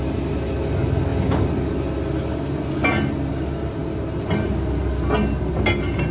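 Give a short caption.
Heavy diesel engine running steadily.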